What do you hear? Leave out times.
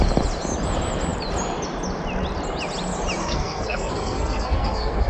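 Several songbirds chirping and singing in quick short phrases over a steady low rush of the river flowing past.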